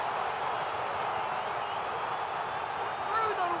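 A large arena crowd cheering in a steady, loud wash of many voices.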